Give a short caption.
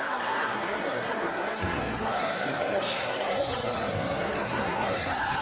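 Gymnasium sound of a basketball game in progress: echoing crowd chatter and players' voices, with a basketball being dribbled on the hardwood.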